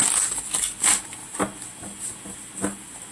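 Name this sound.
playing cards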